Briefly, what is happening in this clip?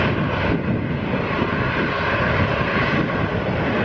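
Boeing 737-8 MAX's CFM LEAP-1B turbofan engines running as the jet taxis onto the runway.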